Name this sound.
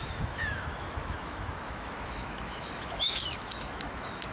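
bird calls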